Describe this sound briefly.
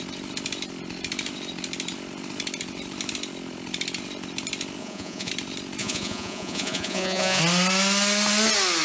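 Dolmar 7900 two-stroke chainsaw running steadily in the felling cut.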